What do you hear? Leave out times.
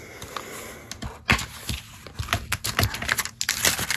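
Clear photopolymer stamps and their plastic sleeve being handled: crinkling plastic and stamps peeled off their backing sheet, with scattered sharp clicks and taps.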